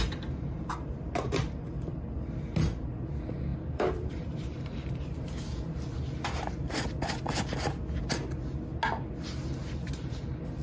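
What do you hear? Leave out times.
Plastic seasoning shaker bottles handled over a ceramic crock pot.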